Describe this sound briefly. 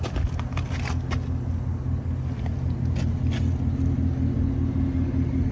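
2011 Chevrolet Silverado 1500 pickup's engine idling steadily, with a few sharp clicks and knocks of handling close to the microphone.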